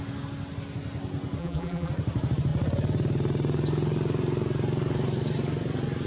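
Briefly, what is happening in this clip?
A small engine running.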